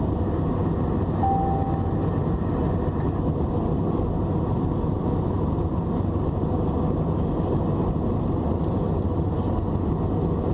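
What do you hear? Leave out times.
Steady cabin noise of an Airbus A320 in the climb: its CFM56 turbofans at climb thrust and airflow rushing past the fuselage, heard from a window seat over the wing.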